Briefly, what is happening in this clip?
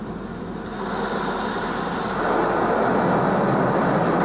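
High-pressure water jets of a touchless automatic car wash spraying over the car's windshield and roof, heard from inside the cabin.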